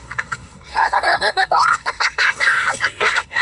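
A young child laughing hard: short high laugh bursts, then from about half a second in longer squealing laughs that rise and fall in pitch. It cuts off suddenly near the end.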